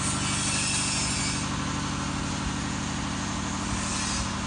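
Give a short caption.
A steady low mechanical hum, like an engine running, throughout.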